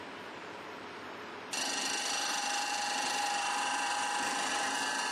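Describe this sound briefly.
A few sharp clicks as the disc sander's table lever is tightened.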